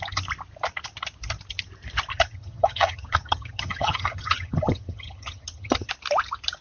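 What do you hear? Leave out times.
A crowd of fish feeding at the water's surface, smacking and slurping as they gulp floating food: a dense, irregular patter of small wet clicks and pops.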